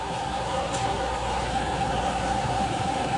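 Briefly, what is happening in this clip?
Loud, steady drone of a motor-driven machine running in the workshop, with a strong held whine and a light knock or two.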